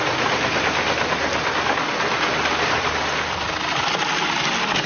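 Large wood chipper running, its engine a steady low drone under a dense, continuous crackle of branches being fed in and chipped. About three and a half seconds in this gives way to another heavy machine's engine over crackling brush.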